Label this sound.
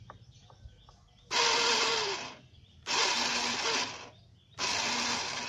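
starter motor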